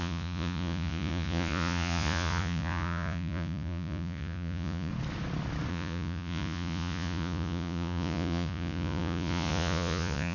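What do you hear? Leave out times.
Off-road dirt bike engines revving hard, swelling and fading several times as riders come past one after another, over the steady drone of other bikes on the course.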